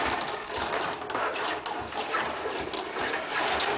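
Table hockey game in play: a continuous quick clatter of control rods sliding and spinning in the table, with plastic players knocking against the puck and each other.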